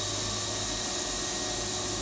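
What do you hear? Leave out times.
A PE extrusion coating machine for paper cup stock running steadily: a loud, even hiss of machinery and air, with a low hum and a few faint steady tones underneath.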